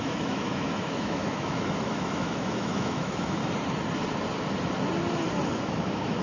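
Steady rushing of tidal rapids: fast current pouring over a standing wave and breaking into whitewater.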